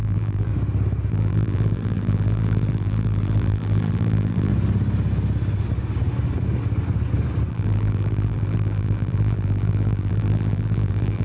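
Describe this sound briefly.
An engine running steadily.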